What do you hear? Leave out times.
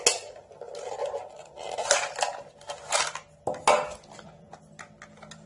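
Hard clear plastic watch case handled and opened, giving a series of sharp clicks and clatters, with plastic wrapping rustling as the watch is drawn out of its sleeve.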